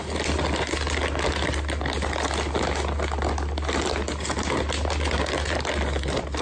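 Plastic zip-top bags crinkling and rustling with irregular crackles as they are handled, one hand pushed inside a bag down into a second bag packed with vegetable shortening.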